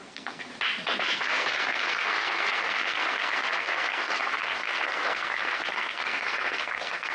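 Audience applauding: a few scattered claps about half a second in, swelling quickly into full, steady applause that begins to thin out near the end.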